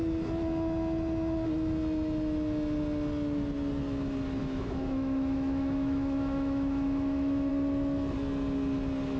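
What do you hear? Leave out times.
Kawasaki ZX-25R's 250 cc in-line four, fitted with an SC-Project exhaust, running at high revs while cruising. Its pitch sags slowly as the throttle eases.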